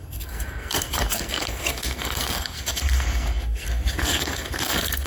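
Small clear plastic zip-lock bag crinkling as fingers pull it open, with irregular small crackles.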